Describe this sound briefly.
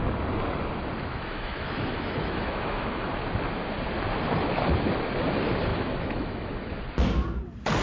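Rushing, churning seawater of a ferry's wake and a splash.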